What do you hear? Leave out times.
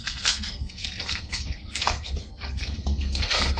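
A hockey-card pack's foil wrapper being torn open and crinkled by hand, in several short rustling bursts.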